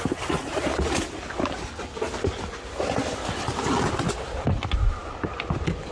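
Footsteps of people climbing stairs, with irregular taps, knocks and scuffs. The loudest knocks come in the second half.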